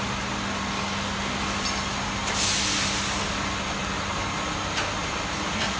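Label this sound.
truck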